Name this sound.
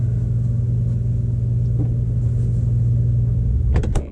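microwave oven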